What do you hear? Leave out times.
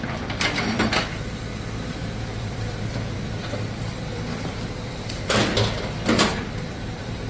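Excavator's diesel engine running steadily as it tears down a wood-framed house, with bursts of cracking wood and crashing debris several times.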